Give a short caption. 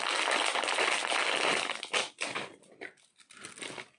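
Plastic packaging bag crinkling and rustling as a piece of jewellery is unwrapped by hand.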